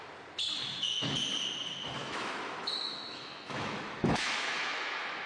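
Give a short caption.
A squash rally.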